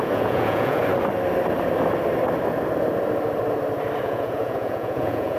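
Kawasaki Ninja 500 parallel-twin engine running steadily at road speed, mixed with the even rush of wind and road noise while riding.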